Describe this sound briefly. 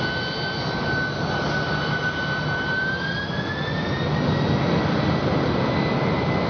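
Boeing 767 jet engines spooling up for takeoff over a steady rumble.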